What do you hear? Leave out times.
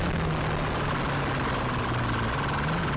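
Motorcycle engine running hard at speed, its note rising and falling again and again, with heavy wind rushing over the microphone. Loud throughout.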